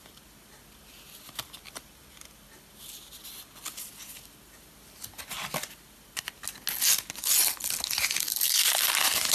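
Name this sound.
sticker packet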